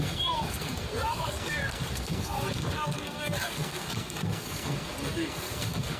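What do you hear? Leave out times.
A weighted sled being dragged across asphalt, a steady scraping rumble.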